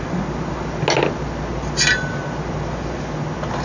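Small hard objects clinking: a quick rattle of clicks about a second in, then one metallic clink that rings briefly about a second later.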